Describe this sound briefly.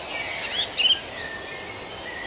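Several birds calling and singing over a faint steady background hiss.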